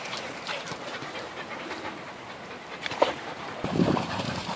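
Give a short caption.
Border collies panting.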